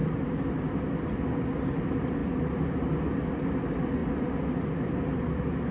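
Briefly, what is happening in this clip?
Steady engine and air noise inside the cabin of an Airbus A320 in flight, heard from a window seat.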